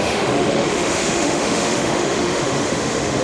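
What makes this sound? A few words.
freight train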